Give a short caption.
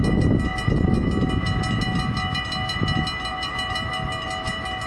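Level-crossing bells of a Dutch automatic half-barrier crossing ringing rapidly while the barriers come down.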